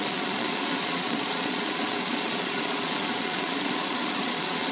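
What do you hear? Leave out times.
Laser cutter running while it engraves: a steady machine hum with several steady tones over an even hiss.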